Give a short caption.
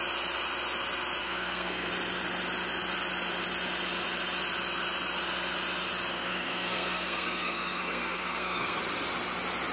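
Pressure washer running steadily, its pump motor humming under the hiss of the high-pressure water jet blasting grime off a plastic Coleman Ram-X canoe hull.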